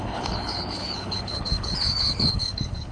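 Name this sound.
gyroplane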